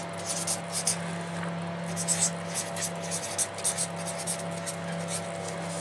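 Handwriting: short, irregular scratching strokes of a pen, over a steady low hum.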